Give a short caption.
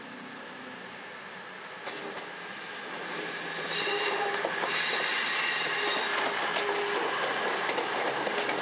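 A Virgin Super Voyager (Class 221) diesel-electric train passing close at moderate speed.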